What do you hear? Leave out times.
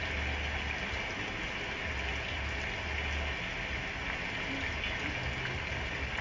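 Steady rain falling: an even hiss with scattered small drip ticks, and faint low rumbles coming and going underneath.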